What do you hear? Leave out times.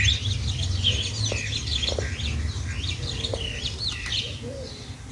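Background birds chirping busily, many short high chirps overlapping.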